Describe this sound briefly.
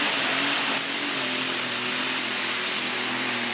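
John Deere 4455 pro stock pulling tractor's diesel engine at full throttle under load pulling the sled, loud and steady.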